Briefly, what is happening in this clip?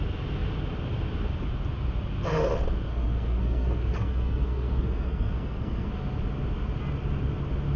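Steady low rumble of a car driving on the road, engine and tyre noise.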